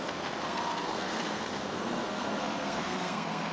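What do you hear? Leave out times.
A pack of Hotstox stock cars racing round an oval track, several engines running together in a steady drone that rises and falls in pitch as they lap.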